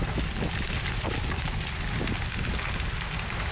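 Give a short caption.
Wind buffeting the microphone of a camera carried along on a moving ride: a steady, loud low rumble with no pitch.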